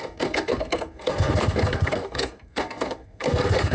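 Old Tecumseh four-stroke engine cranked by its recoil starter, about three pulls in quick succession, each a short rapid clatter as the engine turns over without catching and running.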